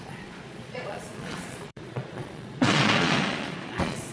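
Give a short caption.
Gymnastics vaulting: a loud bang of feet striking the springboard.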